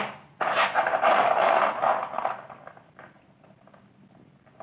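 Rudraksha bead necklace with metal bead caps being picked up and handled: a sudden rustle at the start, then about two seconds of beads clattering and clinking against each other, settling to a few faint clicks.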